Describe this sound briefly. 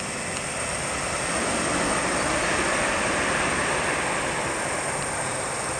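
Class 66 diesel freight locomotive, with its two-stroke V12 engine, approaching on the main line.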